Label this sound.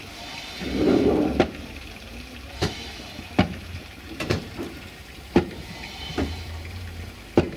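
steam locomotive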